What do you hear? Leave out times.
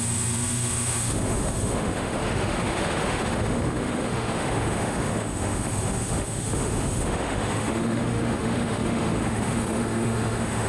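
Multirotor drone's electric motors and 15x5.5 propellers humming steadily in flight.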